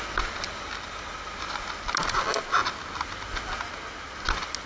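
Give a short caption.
Honda NC750 motorcycle's parallel-twin engine running low and steady.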